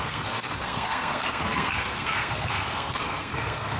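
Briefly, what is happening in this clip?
English bulldog puppies play-fighting, making small dog vocal noises, with paws scuffling and clicking on a concrete floor and a few sharp clicks.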